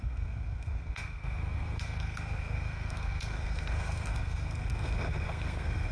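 Off-road 4x4 driving slowly through snow: a steady low engine rumble, with a few sharp cracks and clicks scattered through it.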